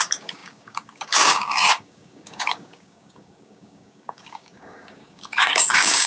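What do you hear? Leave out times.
A small crocodile-leather L-zip wallet being handled and zipped shut: short rustling, scraping rasps with a few light clicks.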